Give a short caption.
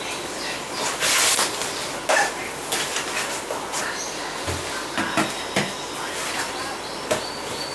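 A cloth bag being handled: brief rustles and a few light knocks as things are taken out of it, over a low steady hiss.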